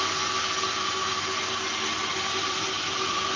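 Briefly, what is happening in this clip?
Sawmill band saw running and ripping logs lengthwise: a steady, even machine noise with a constant high whine from the blade cutting through the wood.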